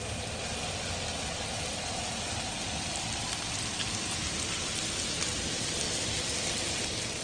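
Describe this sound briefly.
Boneless chicken thighs sizzling on a hot ridged griddle pan.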